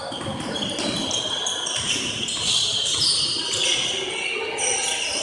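Sounds of a basketball game on a hardwood gym court: a ball dribbling and players' feet on the floor, echoing in the hall.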